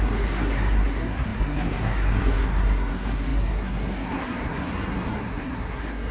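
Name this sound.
traffic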